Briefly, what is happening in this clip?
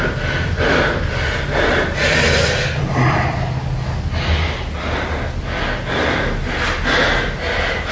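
A man breathing hard and panting, winded from a long set of burpees.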